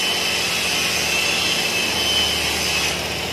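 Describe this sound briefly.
Electric car polisher running with a high whine that wavers in pitch.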